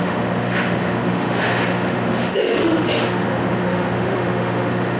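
Steady low electrical hum through a PA system, with a brief bump about halfway through and a smaller one just after.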